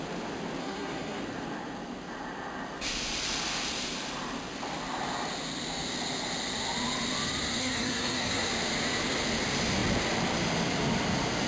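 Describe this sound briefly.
London Underground S7 stock train running into the platform and braking.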